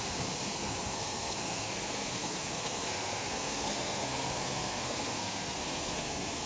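Garden hose spray nozzle hissing steadily as water jets onto a tyre and rim, rinsing it.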